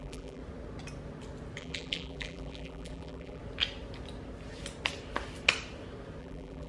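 About a dozen small clicks and taps scattered irregularly, the loudest a sharp click near the end: glass perfume bottles and their caps being handled and set down.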